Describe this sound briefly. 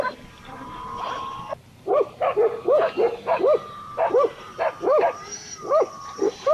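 A dog barks over and over in quick runs of short barks.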